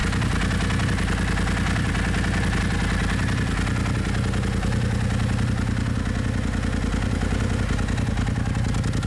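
The freshly installed D&M Stage 3 built engine in a four-seat Polaris RZR Turbo idling steadily on its first run, warming up to temperature.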